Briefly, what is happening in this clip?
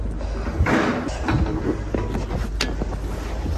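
A person breathing hard, out of breath from the exertion, with a few sharp knocks of handling gear against the pen.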